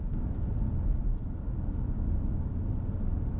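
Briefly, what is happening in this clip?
2010 Ford Ranger's 2.3-litre four-cylinder engine pulling away and accelerating, heard from inside the cab. Its pitch climbs and drops back several times as the five-speed manual is shifted up through the gears, over a steady low rumble of road noise.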